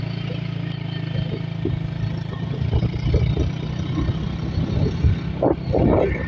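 Motorcycle engine running steadily, then pulling along the road with a rougher rumble. Wind buffets the microphone in gusts from a few seconds in.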